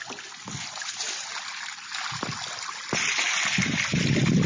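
Water trickling and splashing as a mass of small puti fish flap in the shallow water held in a net fish trap, with scattered sharp splashes and flicks.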